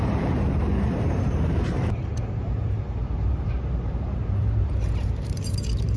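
City street traffic noise with wind buffeting the microphone while cycling in a bike lane. About one and a half seconds in, a cut gives way to a steadier outdoor street rumble with a few light clicks near the end.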